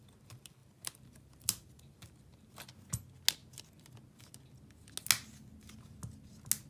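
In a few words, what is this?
repair tools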